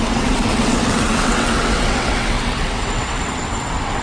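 City buses passing at close range: engine running and tyre noise as one bus moves off and an articulated bus follows it past. The engine tone fades out about three seconds in, and a faint high whine is heard near the end.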